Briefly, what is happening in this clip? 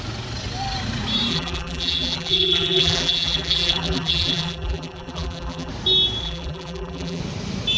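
Busy road traffic running steadily, with frequent short vehicle horn toots and background voices.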